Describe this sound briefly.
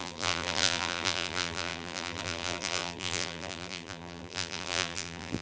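Crinkling and rustling of a plastic packet being handled and rummaged through, in irregular crackly bursts.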